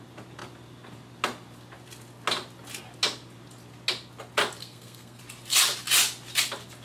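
Paramotor cage hoop sections clicking and knocking against the frame as they are fitted, in scattered sharp taps. About five and a half seconds in come a few short, louder rasping tears, typical of Velcro straps being pulled to fasten the cage.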